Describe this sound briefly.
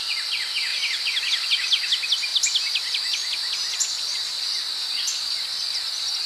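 Outdoor nature ambience: many birds chirping and singing in quick trills of repeated notes over a steady high-pitched insect drone.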